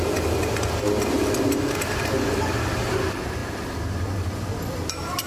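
Metal lathe running with a steady motor hum, louder in the first half, with a few sharp clicks near the end.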